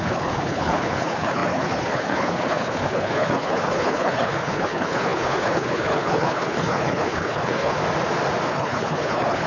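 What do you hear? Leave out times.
Water of a small woodland stream cascade rushing steadily over rocks.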